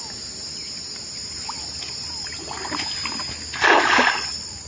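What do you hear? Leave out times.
Outdoor ambience of a steady high insect drone with repeated short bird chirps.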